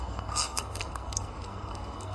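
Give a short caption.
Close-up eating sounds of cooked crab: crunching and chewing, with many sharp irregular cracks as the shell and legs are bitten and broken apart, over a steady low hum.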